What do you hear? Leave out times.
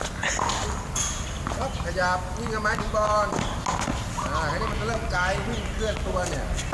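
Tennis balls struck by rackets and bouncing on a hard court.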